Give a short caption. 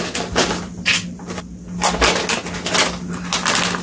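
Foil snack bag of Piattos potato crisps crinkling and rustling as it is handled, lifted and shaken, in dense irregular crackles, with a faint steady low hum underneath.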